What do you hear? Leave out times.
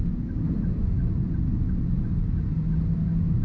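Steady cabin noise of a 2023 Toyota Avanza 1.3 CVT cruising on the highway: a low, even road and tyre rumble with the engine running underneath, heard from inside the car.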